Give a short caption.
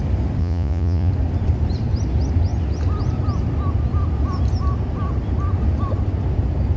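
Birds calling over a steady low rumble.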